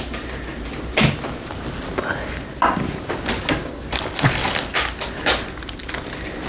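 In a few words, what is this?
rustling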